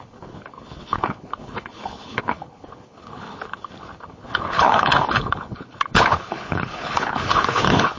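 Handling noise from a covered recording device: scattered clicks at first, then a louder scratchy rubbing in the second half, broken by one sharp knock.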